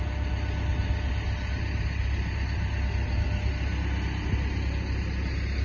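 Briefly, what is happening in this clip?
Travel lift's engine idling steadily with a constant low rumble.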